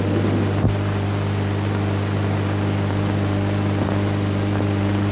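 Steady electrical hum in the soundtrack with a faint hiss, broken by one sharp click about half a second in and two faint ticks later on.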